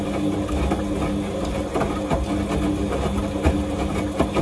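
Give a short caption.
Samsung front-loading washing machine turning its drum in a wash cycle.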